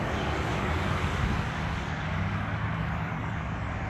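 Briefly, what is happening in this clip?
Steady low engine hum under a continuous rushing noise of motor-vehicle traffic.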